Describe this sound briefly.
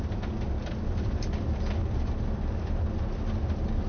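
Steady low rumble of a running vehicle.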